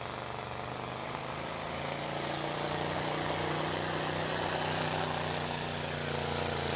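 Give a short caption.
Iveco pulling truck's diesel engine running flat out under load, pulling the weight-transfer sled.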